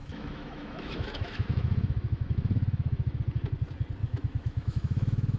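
Small motorcycle engine starting about one and a half seconds in, then idling with a quick, uneven pulsing beat.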